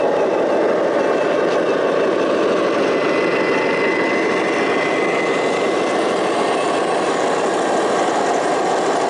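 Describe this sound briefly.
Radio-controlled scale model trucks, a MAZ-537 8x8 and a Globe Liner tractor, driving with a steady diesel-like engine sound, most likely from their onboard sound units.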